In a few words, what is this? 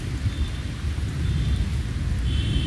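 rainstorm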